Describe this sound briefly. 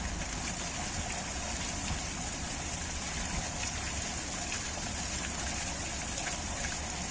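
Spring water pouring steadily from a spout in a stone wall and splashing onto rocks below, an even, unbroken rush of falling and running water.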